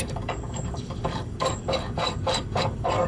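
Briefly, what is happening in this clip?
Small steel hitch hardware clinking as it is handled and fitted onto the head of a weight distribution hitch.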